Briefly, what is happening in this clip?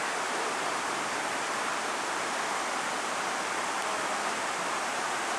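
Stream water rushing steadily over rocks and down a small cascade.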